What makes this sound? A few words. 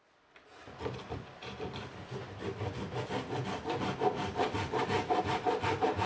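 saw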